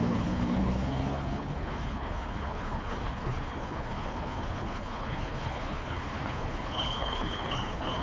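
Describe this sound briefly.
City street traffic: a steady rumble of cars on the road next to the sidewalk.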